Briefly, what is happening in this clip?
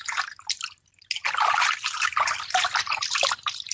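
Water splashing and trickling in a plastic basin as hands scoop it over a baby monkey being bathed.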